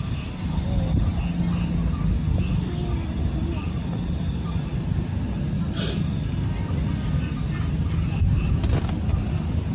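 Steady chorus of insects with a constant high shrill, over a low rumbling background.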